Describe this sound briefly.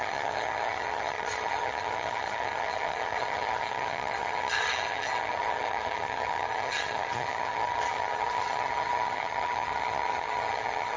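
HO-scale model diesel locomotive's onboard sound running a steady engine sound.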